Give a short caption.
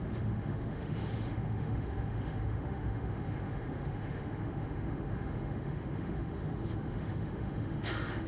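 Steady low rumble of a Boeing 747-400's engines and airframe heard inside the passenger cabin as the airliner taxis at low thrust.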